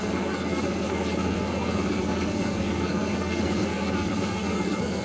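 Horizontal metal-cutting bandsaw running steadily, its blade cutting through a steel plate held in the vice, with a constant motor hum under the noise of the blade in the metal.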